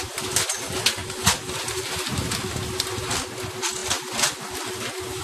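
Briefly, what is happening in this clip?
Water rushing and spraying along the side of a pole-and-line tuna boat over a steady hum, with frequent sharp slaps as tuna are flung onto the deck.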